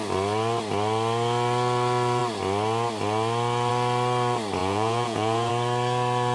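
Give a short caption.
Stihl two-stroke chainsaw ripping lengthwise through a coconut log at high revs.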